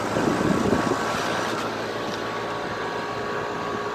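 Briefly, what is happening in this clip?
Air conditioner condensing unit running.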